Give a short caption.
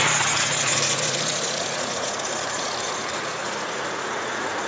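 Highway traffic passing close.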